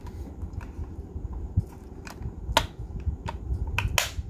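Plastic shell of an Athearn P42 model locomotive being worked onto its chassis by hand: handling rustle with several sharp plastic clicks, the loudest about two and a half and four seconds in, as the shell is pushed over its clips.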